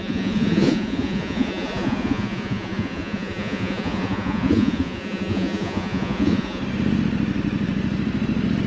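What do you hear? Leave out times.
Triumph Scrambler 900's parallel-twin engine running as the bike is ridden, its pitch rising several times as it accelerates and dropping back between gears.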